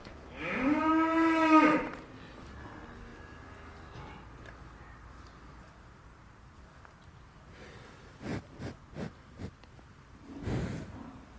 Court-St.-Étienne, Belgique - The cows
We are in a quiet rural farm. Cows are hungry as always. Seeing the farmer, they are asking for food. Many thanks to Didier Ryckbosh, the farmer, to welcome me here.